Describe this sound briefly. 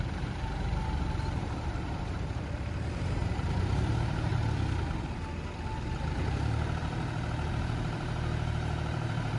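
Diesel engines of two John Deere tractors running under load while the larger one tows the smaller 5105 out of soft ground. The engine note rises and falls as they are revved.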